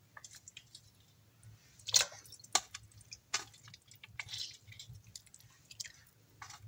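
Raw chicken pieces being put by hand into water in a metal pot: a few faint, short wet plops and squishes, spread over several seconds.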